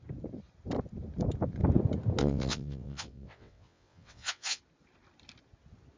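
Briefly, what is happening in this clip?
Several rifle shots from an LWRC M6A2 fired in semi-auto, spaced unevenly with pauses between them. The rifle is failing to cycle reliably after its new barrel and adjustable gas block, a fault the maker's warranty manager took for under-gassing.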